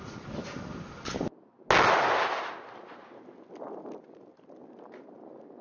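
A demolition charge detonating inside a concrete box about two seconds in: one sudden blast that fades over a second or so.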